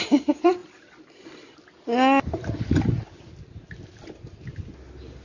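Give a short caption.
Caustic soda being stirred into water in a plastic basin with a wooden spoon.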